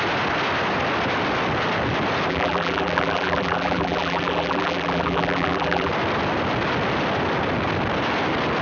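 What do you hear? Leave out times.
Steady wind noise buffeting the microphone of a camera mounted on a Yamaha SS110 underbone motorcycle riding at road speed.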